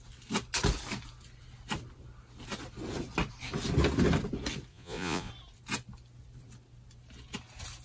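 Feathers being plucked by hand from a drake mallard's breast: short, soft tearing sounds at irregular intervals.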